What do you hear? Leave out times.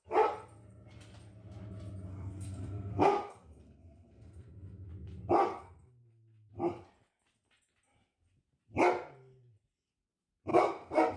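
A Great Dane and a poodle barking at something outside the window: about nine sharp single barks at irregular intervals.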